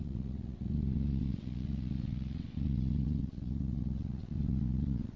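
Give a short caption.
Tuxedo kitten purring close to the microphone: a low, steady purr that pulses evenly with its breathing.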